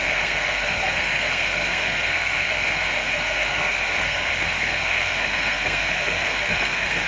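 Steady static hiss from a Uniden radio scanner's speaker, the monitored phone channel open with nobody talking.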